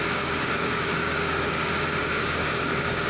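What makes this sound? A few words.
light aircraft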